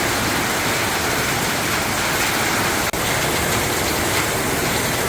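Heavy tropical downpour: a steady, even hiss of rain pouring onto the street and the awnings overhead.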